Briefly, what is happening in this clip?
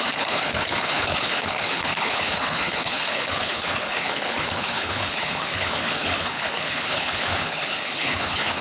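Wheels of an HO scale model freight train's tank and container wagons rolling past on sectional track.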